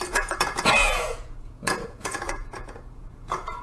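Aluminium beer cans clinking and knocking against each other and the wooden tabletop as they are set on top of one another into a stack, with a louder clatter about a second in.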